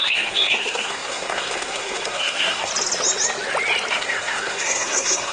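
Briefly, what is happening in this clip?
A shallow rocky river rushing over boulders in a steady hiss, with a songbird giving several short bouts of quick repeated chirps over it.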